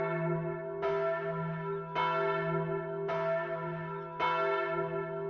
Rue Jean Jaurès, Haspres, France - Haspres - Département du Nord église St Hugues et St Achere volée - cloche grave.
Haspres - Département du Nord
église St Hugues et St Achere
volée cloche grave.